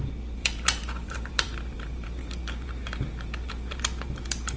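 Irregular light metallic clicks and ticks from the cam chain and chain tensioner of an Audi 1.8T AEB cylinder head as the camshaft is turned by hand, with a few sharper clicks scattered through. The chain seems to jump and the tensioner to rise and slam down, which the owner is unsure is normal.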